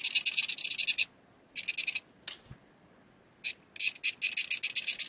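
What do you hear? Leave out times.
Hobby scalpel blade shaving plastic from a small model engine cylinder-head part.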